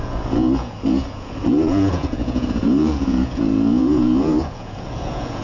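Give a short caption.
2015 Beta 250RR two-stroke dirt bike engine revving in short bursts that rise and drop again and again as the throttle is opened and shut, with brief cuts between them.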